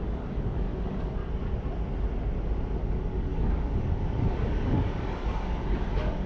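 Wind buffeting the microphone: a steady, dense low rumble with no clear pitch.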